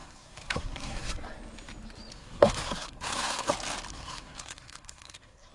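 Clear plastic bag crinkling and rustling as raw meat is pulled out of it, with two sharp knocks about a second apart on a wooden table.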